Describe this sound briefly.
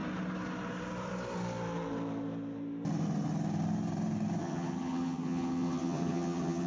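Drag race car engines accelerating hard down the strip, their pitch repeatedly climbing and dropping. The sound changes abruptly several times, as one run gives way to another.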